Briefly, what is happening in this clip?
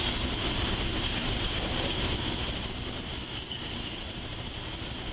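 Steady roar of commercial kitchen machinery and ventilation: a low rumble with a hiss on top, unbroken throughout.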